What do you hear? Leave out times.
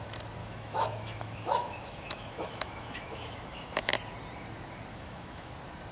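Dogs barking.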